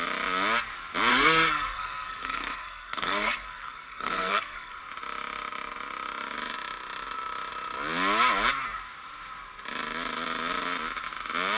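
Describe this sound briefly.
Dirt bike engine being ridden hard: over and over it revs up in rising sweeps and drops back as the rider works the throttle and gears.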